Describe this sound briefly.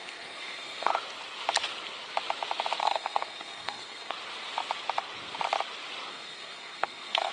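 Steady rush of water flowing out of a river outlet, with scattered clicks and rattles from a spinning rod and reel being handled.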